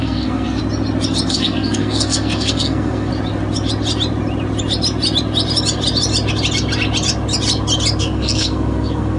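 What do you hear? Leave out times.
Small birds chirping in quick runs of short, high calls, over a steady low hum.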